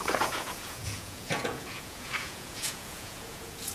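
Wine being sipped from a glass and slurped, air drawn through the mouthful, with a second shorter slurp about a second later and a few soft clicks after.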